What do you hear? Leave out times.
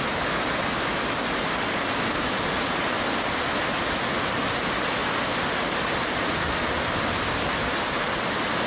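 Waterfall cascading down a rock face: a steady, unbroken rush of falling water.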